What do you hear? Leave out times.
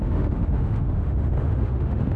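Steady, loud wind buffeting the microphone of a camera on an Indian Chieftain motorcycle at highway speed, mixed with the bike's running and road noise.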